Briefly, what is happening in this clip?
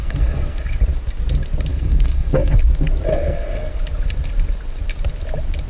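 Muffled low rumble of water moving around a GoPro camera in its waterproof housing underwater, with faint scattered clicks.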